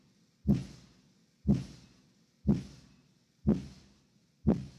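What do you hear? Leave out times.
Danley BC412 tapped-horn subwoofer playing short bass tone bursts.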